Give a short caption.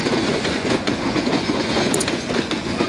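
Empty freight wagons of a long train rolling past at speed. A steady rumble of steel wheels on rail, with many small clicks throughout.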